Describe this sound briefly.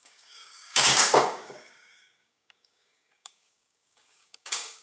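Interior door hardware being handled as doors are opened.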